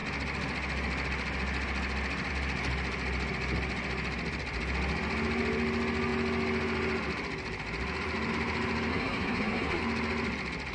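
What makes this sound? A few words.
excavator engine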